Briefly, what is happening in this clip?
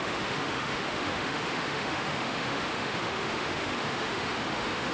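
Loud, steady rush of a large whitewater rapid, an even wall of water noise that neither rises nor falls.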